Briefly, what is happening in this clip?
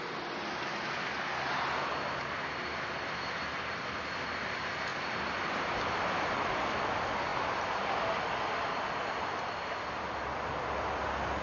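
Steady outdoor background rumble and hiss.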